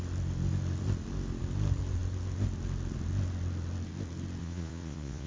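Low humming drone of a hummingbird's wings beating close to the microphone as it hovers and feeds at a nectar feeder. The hum swells and fades as the wings speed up or settle.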